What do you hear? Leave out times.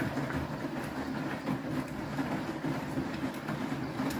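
Beko WTK104121W front-loading washing machine in its wash cycle, its drum turning a wet load of laundry: a steady rumble with faint clicks scattered through it.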